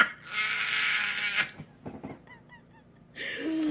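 A person's breathy, wheezing laugh, about a second long, with a honking quality. A few faint voice sounds follow, and speech starts again near the end.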